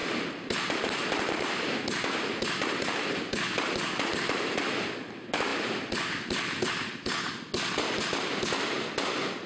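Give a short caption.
Fireworks fired close by in a continuous barrage: a dense, rapid crackle of pops and bangs with no let-up, a few louder bangs standing out now and then.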